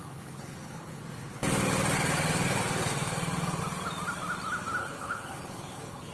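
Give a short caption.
Outdoor garden ambience.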